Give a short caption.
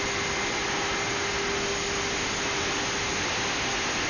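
Feed mill machinery running.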